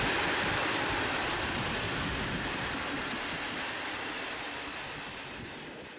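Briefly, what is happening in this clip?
Passenger coaches of a steam-hauled train rolling past on the rails, the noise slowly fading as the train draws away.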